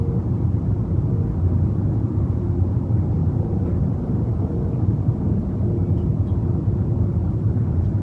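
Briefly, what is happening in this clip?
A steady low background rumble with a faint hum.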